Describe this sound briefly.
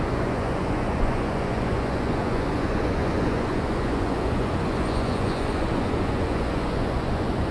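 Steady rushing of river water pouring over a low dam spillway and running through shallow riffles.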